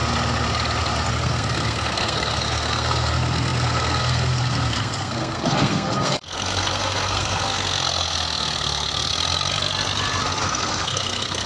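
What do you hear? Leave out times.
Farm tractor's diesel engine running steadily at low revs.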